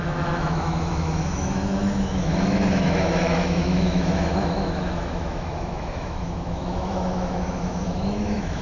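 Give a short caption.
Small FPV quadcopter's motors and propellers buzzing in a low hover.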